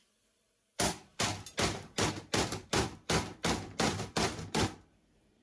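A hammer striking a screwdriver held as a punch against an old Elna sewing machine, to drive out a pin holding its motor. There are about eleven sharp metallic blows in quick succession, roughly three a second, starting about half a second in, each with a brief ring.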